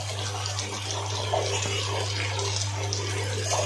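Hot sesame oil and chilli masala sizzling softly around whole hog plums in a frying pan, a steady, even crackle.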